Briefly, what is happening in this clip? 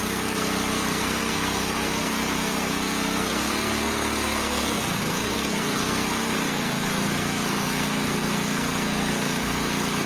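A 212cc single-cylinder four-stroke engine on a small quad runs hard through a torque converter during a burnout, spinning the rear tire on asphalt. The engine note dips briefly and climbs back several times.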